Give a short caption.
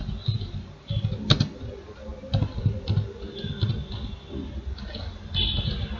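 Computer keyboard being typed on: irregular key clicks as a command is entered.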